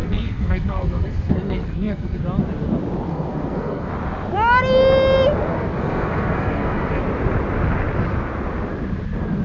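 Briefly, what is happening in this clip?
Wind noise buffeting the camera microphone during a paragliding flight, a steady low rumble throughout.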